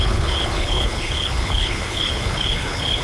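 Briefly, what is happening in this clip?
Insects chirping in a steady, evenly repeating pulse.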